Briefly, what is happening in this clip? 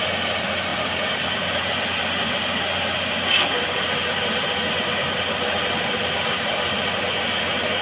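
Yanmar YH850 rice combine harvester running steadily while its unloading auger discharges threshed grain into sacks: a loud, even machine drone.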